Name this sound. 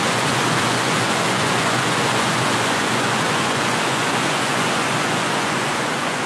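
hiss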